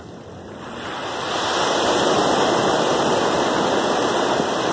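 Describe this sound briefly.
Small ocean waves breaking on a sandy beach and washing up the shore.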